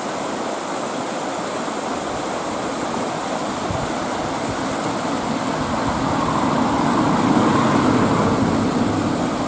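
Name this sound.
stream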